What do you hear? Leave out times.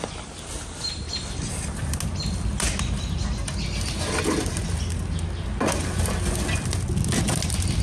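Crackling and sharp clicks of burning wood embers being raked and shovelled with a metal shovel in an open brick stove, over a steady low rumble.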